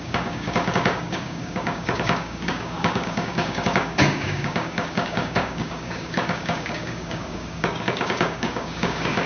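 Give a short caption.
Two metal spatulas chopping and scraping ice cream on a frozen steel cold plate for rolled ice cream, a fast, continuous clatter of metal blades tapping the plate.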